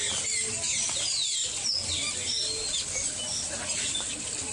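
Many small birds chirping and whistling at once in a walk-through aviary, short calls overlapping one another, over the steady splashing of a small stone fountain.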